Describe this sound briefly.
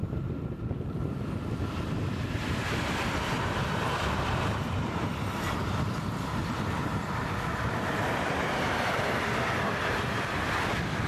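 Two trains passing on a double-track line: a freight train hauled by a Bombardier Traxx class 185 electric locomotive and a yellow track-maintenance train with a tamping machine.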